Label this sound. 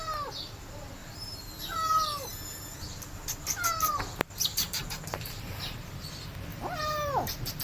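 kitten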